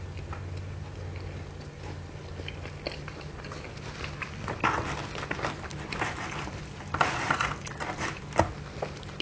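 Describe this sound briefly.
Close-miked biting and chewing of pizza, with sharp crunches that come in clusters, over a low steady hum.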